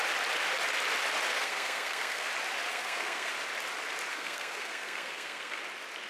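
Large audience applauding and laughing. It is loud at first, drops sharply about one and a half seconds in, then fades away gradually, with a couple of short low sounds near the end.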